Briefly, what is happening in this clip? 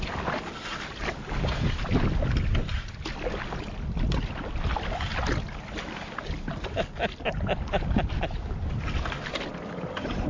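Stiff marsh grass rustling and scraping along a sea kayak's hull and deck as the boat is paddled through the reeds, a dense irregular crackle with a low wind rumble on the microphone underneath.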